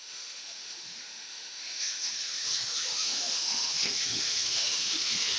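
Sea waves breaking and washing up the shore, a steady rush of surf that grows louder about two seconds in.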